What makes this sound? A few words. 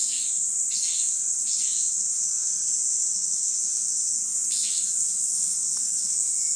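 insect chorus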